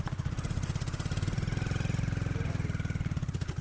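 Small motorcycle engine labouring in low gear on a steep, rough climb, its firing pulses slowing near the end as the engine begins to stall.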